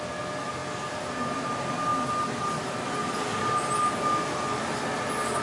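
Model electric train running on the layout's track, its rolling rumble with a thin steady whine slowly growing louder as it approaches.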